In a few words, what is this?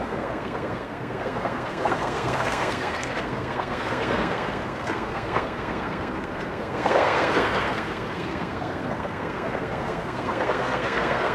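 waves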